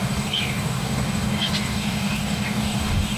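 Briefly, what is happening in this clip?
Scattered short bird chirps over a steady low mechanical hum.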